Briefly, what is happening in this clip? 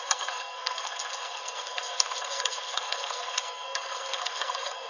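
Wooden hand plane shaving a wooden board: a dry, crackling rasp of the blade cutting along the grain, in several strokes with short breaks between them.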